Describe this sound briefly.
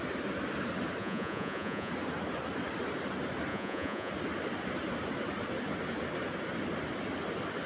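Small waterfall pouring into a rocky pool: a loud, steady rush of churning white water.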